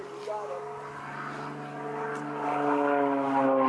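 Engine and propeller of a single-engine aerobatic airplane diving overhead, a steady drone that grows louder toward the end while its pitch slides down.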